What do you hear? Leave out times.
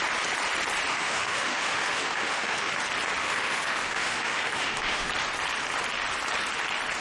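Audience applauding in a hall after the final chord of a brass ensemble piece; the clapping starts at once, holds steady.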